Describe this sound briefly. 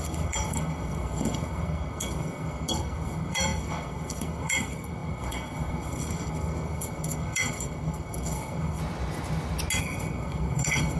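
Two metal forks clinking irregularly against a glass bowl as a shredded cabbage salad is tossed.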